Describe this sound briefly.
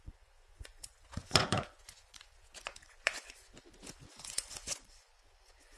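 Packaging being torn open and crinkled by hand, in a series of short rips and rustles.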